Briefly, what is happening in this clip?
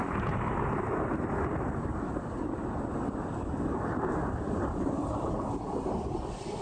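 Thunder.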